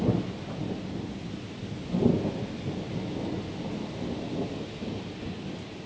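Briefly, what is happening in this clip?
Thunder over steady rain.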